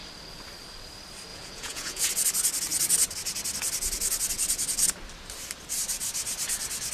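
Waterproof #320 sandpaper rubbed quickly back and forth along a hand-carved wooden chopstick, smoothing it after rough carving. The strokes come in two fast, even spells with a short break between them.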